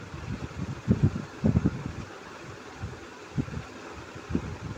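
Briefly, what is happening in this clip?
Steady background hiss, like a fan or distant traffic.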